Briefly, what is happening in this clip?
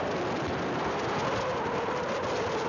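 Motorcycle engine running with a low steady note.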